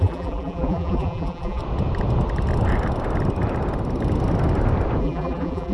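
Strong wind buffeting the camera microphone on an open beach, a loud, steady rumble with surf hiss behind it. Faint quick clicks come through above it throughout.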